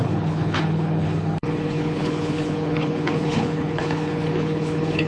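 Microwave oven running with a steady electrical hum, just after a short high beep at the very start. Faint light clicks sit over the hum.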